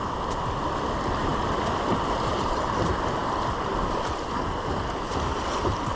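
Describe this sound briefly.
River water rushing over shallow rapids around a kayak, a steady churning wash, with wind rumbling on the microphone.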